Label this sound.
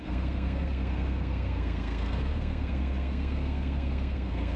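truck engine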